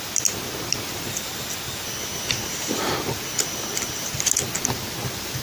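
A few faint, scattered clicks of a thin metal needle touching the plastic gears of a microwave turntable motor's opened gearbox while the gears are oiled.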